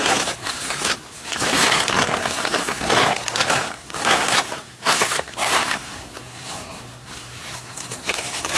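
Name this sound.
crawling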